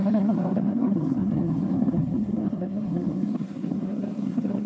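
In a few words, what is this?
tugboat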